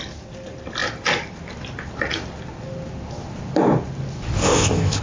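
Milk tea poured from a glass jug over ice cubes in a tall glass: liquid splashing, with small clicks of ice against glass and a louder knock a little under four seconds in.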